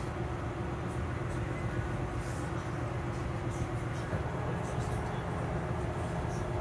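Electric bus travelling at steady speed, heard from inside the cabin: a low road and tyre rumble with a steady, even whine from the traction motor.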